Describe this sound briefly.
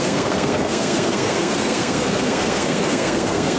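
Strong wind blowing across the microphone: a loud, steady rushing noise.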